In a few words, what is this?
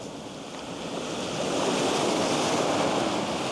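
sea waves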